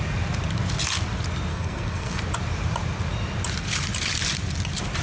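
Footsteps on dry leaf litter: scattered light crackles and crunches of dead leaves underfoot, over a steady low rumble.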